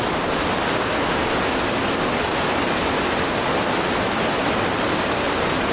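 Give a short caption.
Whitewater rapids and a waterfall on a mountain river: a steady, loud rush of water.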